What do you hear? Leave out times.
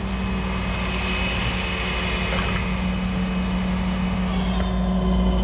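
Flatbed tow truck's engine running steadily.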